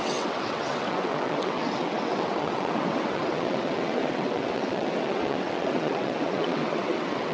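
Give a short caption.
Mountain trout stream running over rocks and riffles: a steady, even rush of water.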